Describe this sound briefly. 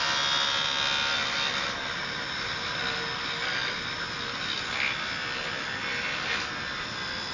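Oral-B electric toothbrush buzzing steadily as it brushes a monkey's teeth.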